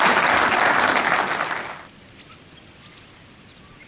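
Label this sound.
birdsong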